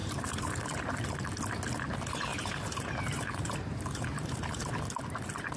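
Cavalier King Charles spaniel lapping water from a plastic squeeze bottle held to its mouth: a steady run of quick, wet licks and slurps, with one sharper click about four and a half seconds in.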